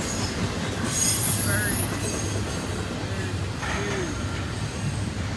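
Intermodal well cars of a freight train rolling past, their wheels making a steady rumble on the rails. A high-pitched wheel squeal rises above it about a second in.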